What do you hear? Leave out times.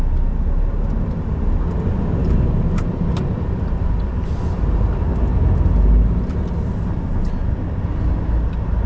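Tatra Phoenix tipper truck on the road: a steady low rumble of its diesel engine and road noise, with a few light clicks.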